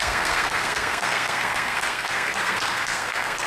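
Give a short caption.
Audience applauding.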